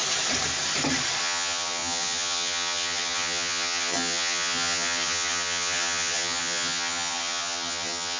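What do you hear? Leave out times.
Vegetables sizzling as they fry in a metal kadai over a gas flame while a metal spatula stirs them, with a handful of sharp clicks of the spatula against the pan.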